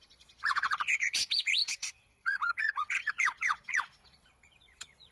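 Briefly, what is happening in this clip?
White-rumped shama (murai batu) singing.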